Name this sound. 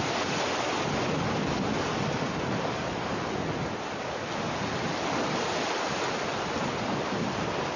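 wind and surf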